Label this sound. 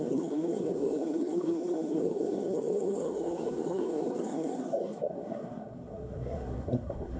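hose water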